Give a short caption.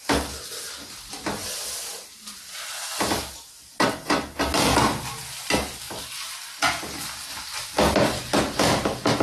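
Spatula scraping and tapping against a frying pan in irregular bursts as zucchini pancake batter is spread and pressed, with the batter sizzling faintly in the oil between strokes.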